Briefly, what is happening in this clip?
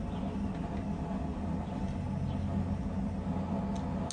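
Hand hammer striking an eye punch into red-hot medium-carbon steel on a swage block, starting the eye of a small hammer head.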